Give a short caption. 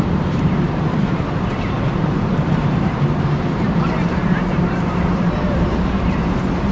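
Steady city street ambience: a continuous low rumble of traffic and city hum.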